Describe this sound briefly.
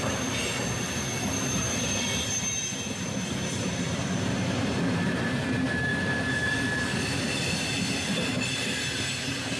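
CSX coal train's hopper cars rolling past, a steady rumble of steel wheels on rail with high, thin wheel squeals that come and go.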